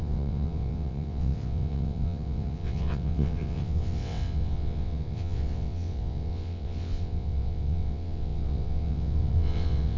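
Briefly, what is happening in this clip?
Steady low rumble heard from inside a car's cabin as it rolls into an automatic tunnel car wash.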